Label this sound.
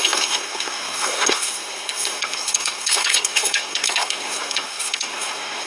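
fishing gear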